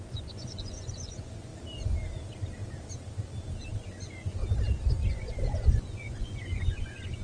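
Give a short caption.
Lesser prairie chickens calling on their lek.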